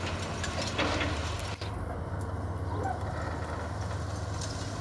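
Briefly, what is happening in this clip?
Hydraulic excavator's diesel engine running steadily while its OSA demolition shear crunches through the building's concrete.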